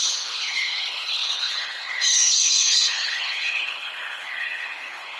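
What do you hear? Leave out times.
Several birds chirping and singing together in a mixed chorus.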